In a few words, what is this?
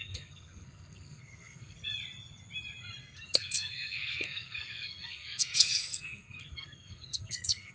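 animal calls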